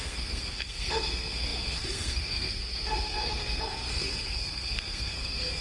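Short rising-and-falling wailing cries from an unseen animal in the distance, repeating irregularly every half second or so, which the uploader suggests may be a dog. A steady high-pitched drone runs underneath.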